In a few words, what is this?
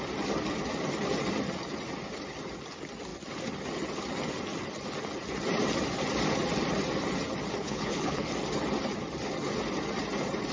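rain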